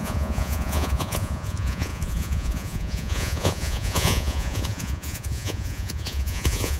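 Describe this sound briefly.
Irregular crunching and crackling of crusty old snow under a dog's paws and nose and a walker's footsteps, over a steady low rumble.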